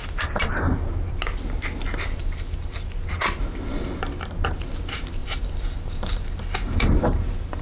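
Small hand drill turned by hand in the holes of a 3D-printed plastic part: faint scraping of the bit in the plastic, with a few sharp clicks, the loudest about three seconds in.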